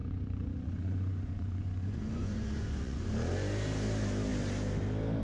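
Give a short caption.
ATV engine running steadily.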